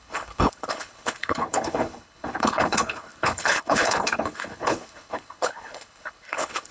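Footsteps crunching on a gravel drive, one stride about every half second at first. A louder, denser bout of scuffing and clattering follows from about two and a half to five seconds in, as he stops at a wooden gate and handles it.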